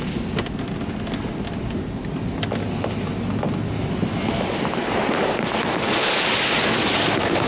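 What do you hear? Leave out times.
Ford Bronco driving over snow and a gravel track: crackling tyre and road noise mixed with wind rushing over the microphone.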